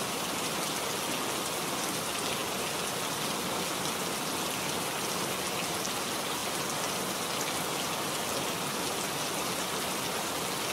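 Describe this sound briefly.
Steady rain falling: a faint, even hiss with a few scattered drop ticks.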